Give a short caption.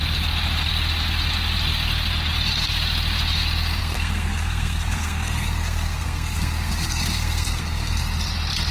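Sonalika DI 745 III tractor's diesel engine running steadily under load while driving a Shaktiman rotavator through the soil, a deep continuous drone.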